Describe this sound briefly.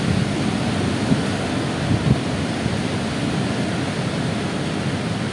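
Kalbaisakhi (nor'wester) thunderstorm: a steady hiss of heavy rain and strong wind through the trees.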